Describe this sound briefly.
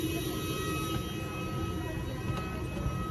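Parked Airbus A320-214 at the stand, heard from its door: a steady rushing roar with a thin steady high whine over it.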